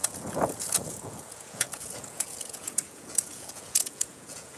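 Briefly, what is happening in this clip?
A white foam takeout clamshell being handled and a rubber band worked off it: a string of short, sharp clicks and creaks.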